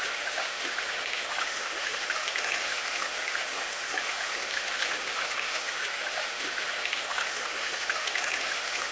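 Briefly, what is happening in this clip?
Aquarium bubble sound: a steady, even stream of small bubbles fizzing and popping in water.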